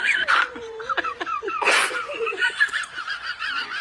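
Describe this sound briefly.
Laughter runs without a break: several voices laughing, snickering and chuckling over one another.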